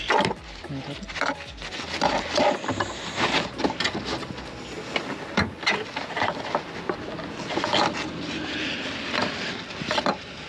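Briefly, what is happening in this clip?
Irregular plastic clicks, knocks and rubbing as a gloved hand works an LED bulb's plastic retaining bracket into the bulb socket at the back of a car headlight housing.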